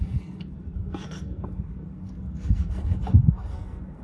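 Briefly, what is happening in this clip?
Large kitchen knife slicing through a cooked wagyu ribeye on a wooden cutting board: a series of short, irregular scraping strokes as the blade cuts the meat and meets the board, over a steady low hum.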